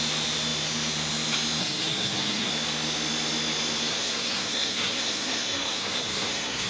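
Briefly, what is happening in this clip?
A machine running steadily: a constant low hum under an even hiss.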